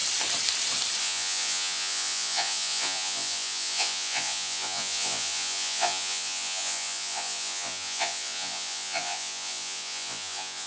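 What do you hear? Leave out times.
Diced onion, peppers and tomatoes sizzling as they sauté in butter in a nonstick frying pan over medium-high heat, with a spatula scraping and clicking against the pan as they are stirred.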